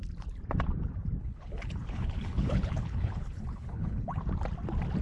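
Wind rumbling on the microphone over the splash and drip of a paddle dipping into shallow water beside a stand-up paddleboard.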